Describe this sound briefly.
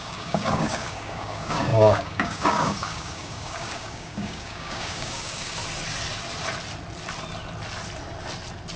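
A wooden spoon stirring shredded meat through fresh cream in a cast-iron pan: quiet, wet scraping and squelching.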